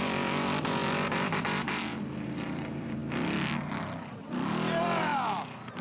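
Off-road rock-race buggies' engines revving hard under full throttle, their pitch climbing and dropping with the throttle, with a run of sharp clicks about half a second in. Near the end one engine revs up and falls away again.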